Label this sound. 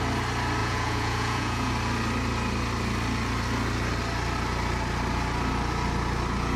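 rice transplanter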